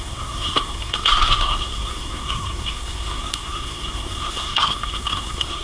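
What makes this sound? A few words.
bird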